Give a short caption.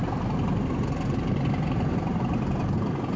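Superdong II high-speed passenger ferry's engines running as it moves through the water, with water churning and wind buffeting the microphone.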